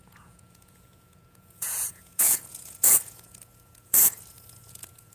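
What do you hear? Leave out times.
Aerosol can of nonstick cooking spray hissing in five short bursts, the first a little longer than the rest. A low thump comes just before the last burst.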